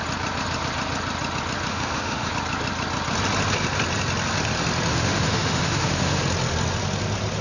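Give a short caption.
1984 Honda Gold Wing's flat-four engine, warm, idling steadily.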